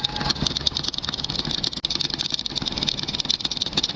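A thin stick stirring freshly mixed two-part epoxy casting resin (Kemapoxy Cast) in a small cup, scraping and ticking rapidly against the cup's sides as the hardener and colour are worked in.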